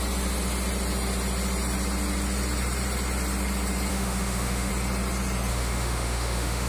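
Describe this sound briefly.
Heavy truck's diesel engine running steadily to power a hydraulic crane grab.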